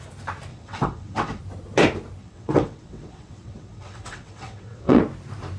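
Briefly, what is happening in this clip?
Scattered knocks and clunks of someone rummaging through things while searching.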